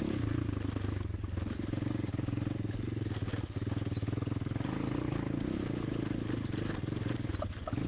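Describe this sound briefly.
Motorcycle engine running as the bike is ridden along, a steady loud drone whose note shifts now and then.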